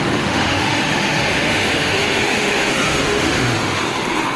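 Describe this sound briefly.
Tata 3118 multi-axle truck's diesel engine idling steadily.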